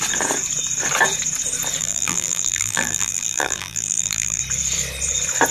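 Eating by hand from a steel plate: fingers mixing rice and dal, with soft mouth and chewing sounds and small clicks against the plate, the loudest a sharp click a little under one and a half seconds in. A steady high cricket trill runs behind, breaking off briefly twice near the end.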